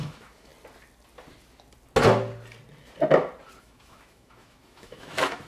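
A silicone spatula scraping sticky ground meat out of a plastic food processor bowl, with a few sharp knocks against the bowl. The loudest knock, a little over one and a half seconds in, rings briefly.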